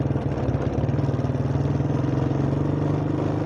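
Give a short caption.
1985 Suzuki four-wheeler's engine running.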